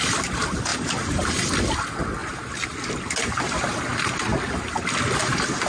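Low rumbling wind noise on the microphone, with scattered small knocks and rubbing from the phone pressed against skin.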